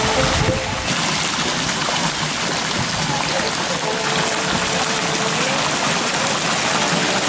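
Thin jets of water from a stone fountain's spouts splashing steadily into its pool.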